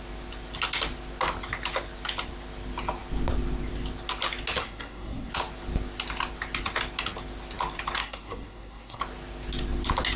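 Computer keyboard being typed on: faint, irregular key clicks in short runs, with one louder thump about three seconds in.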